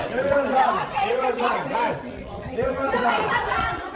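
Several people talking over one another: loud, excited group chatter with no single voice standing out.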